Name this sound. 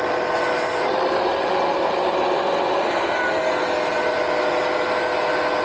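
angle grinder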